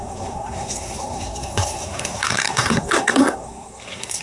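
Small plastic container tipped and tapped over a glass baking dish of slime, scattering sequins, glitter and foam shapes: a quick cluster of sharp clicks and crackles about halfway through, and a few lighter ticks near the end, over a faint steady hiss.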